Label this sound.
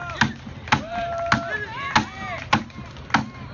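knife chopping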